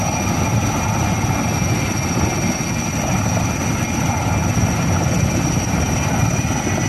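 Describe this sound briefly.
Sikorsky S-64 Air-Crane firefighting helicopter hovering low over a pond, drawing water up through its snorkel hose: loud, steady rotor and twin-turbine noise with a constant high whine over it.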